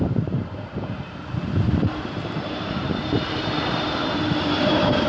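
Airbus A320neo passing low overhead, its turbofan engines a steady rush with a faint high whine through the middle. There are a few short, louder low bursts at the start, about one and a half seconds in, and at the end.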